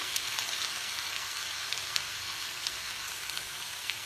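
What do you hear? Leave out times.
Diced potatoes sizzling in hot oil in a non-stick frying pan, the sizzle strongest just after they go in and slowly dying down. A wooden spatula stirs them, knocking against the pan a few times.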